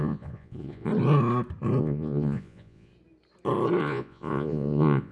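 Corgi puppy growling in repeated bouts, each sliding up and down in pitch, with a longer pause in the middle.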